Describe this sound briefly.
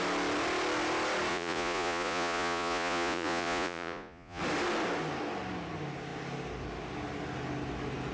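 Roots-supercharged 572 cubic-inch big-block Chevy V8 making a dyno pull under load.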